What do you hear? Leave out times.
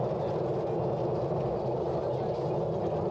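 Tram running along its street track, a steady, unbroken running noise from the moving car.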